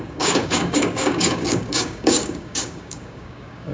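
Ratchet wrench clicking rapidly, about five clicks a second, as it backs out an 8 mm bolt holding a pickup truck's tail light. The clicking stops about three seconds in.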